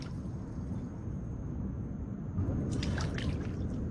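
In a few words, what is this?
water splashing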